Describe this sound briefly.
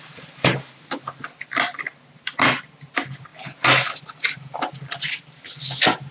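A sealed Upper Deck Premier hockey card box being torn open by hand.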